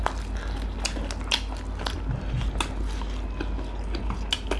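Close-miked eating of fried chicken wings: irregular crisp bites and chewing clicks, over a steady low hum.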